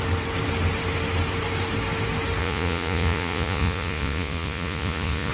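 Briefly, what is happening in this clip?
1987 Chevy square-body truck's engine idling steadily, with a steady whine over the low running. The engine is freshly tuned up with a new distributor cap and plug wires, and still has a bit of a miss.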